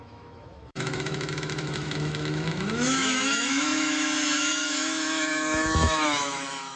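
Two racing snowmobiles accelerating flat out down a snow drag strip: the engines climb steeply in pitch, hold a loud, high steady pitch at full throttle as they close in, pass close by about six seconds in with a drop in pitch, then fade away.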